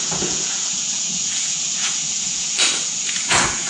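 Two short, sharp knocks a little under a second apart, about three seconds in, from hand work at the back of the VW bus, over a steady faint hiss.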